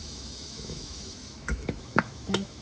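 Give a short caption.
Kitchen handling sounds: a quick falling squeak.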